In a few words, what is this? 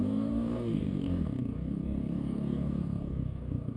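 dirt bike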